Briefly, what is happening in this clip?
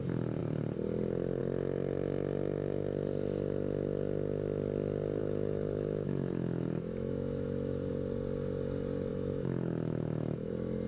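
Honda Beat scooter's single-cylinder engine through an aftermarket WRC 'mber' racing exhaust, heard from the rider's seat. It runs steadily at cruising speed.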